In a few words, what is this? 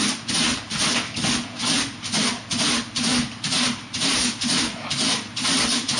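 balloon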